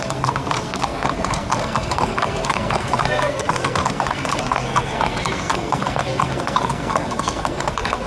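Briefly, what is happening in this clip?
Hooves of Arabian racehorses clip-clopping on a paved path as several horses are walked by hand, a steady run of hoofbeats throughout.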